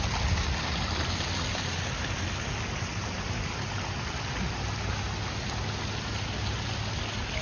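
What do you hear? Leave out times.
Fountain jets splashing into a shallow pool.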